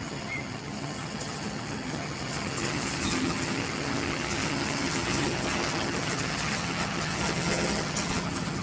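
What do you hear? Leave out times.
Heavy diesel truck engine running with road noise, heard from inside a truck cab.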